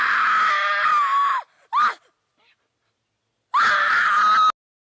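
A boy screaming in acted terror, high-pitched and as loud as he can. A long scream is followed by a short cry about two seconds in. A second scream of about a second near the end cuts off suddenly.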